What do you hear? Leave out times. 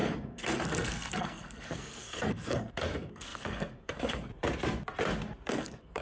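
Cardboard boxes and packets handled and set down, giving a run of knocks, taps and plastic crinkling.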